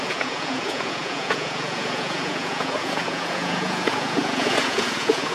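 Steady outdoor background noise with a few faint sharp clicks scattered through it and a faint low hum in the middle. The sound cuts out abruptly shortly before the end.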